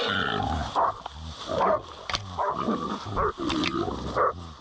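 Feral boar squealing and grunting in a string of loud, harsh calls, several a second or so apart: the distress noise of a pig caught and held by hunting dogs.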